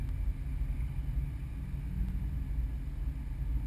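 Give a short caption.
Low rumble inside the cabin of a Subaru BRZ rolling at low speed: its 2.0-litre flat-four engine running gently, with road noise and some wind buffeting on the microphone.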